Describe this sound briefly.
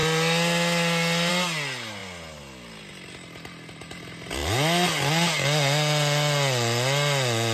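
Stihl MS 881 two-stroke chainsaw bucking a thick log.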